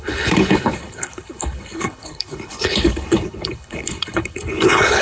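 A flathead screwdriver clicking and tapping against a plastic fuel-line quick-connect fitting on top of a fuel pump module as it is prodded and pried at. The clicks are scattered and irregular, the loudest cluster about half a second in.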